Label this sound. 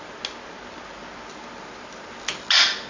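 parakeet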